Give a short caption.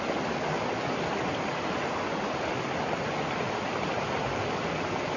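Shallow rocky river rushing steadily over stones and riffles: an even, unbroken sound of running water.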